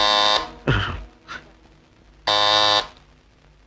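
Electric doorbell buzzer sounding twice, each ring a steady buzz of about half a second, with a short knock between them about half a second in.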